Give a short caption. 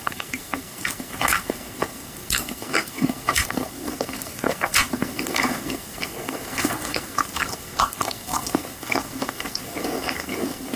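A person chewing a mouthful of raw honeycomb: irregular sharp wet clicks and crackles throughout.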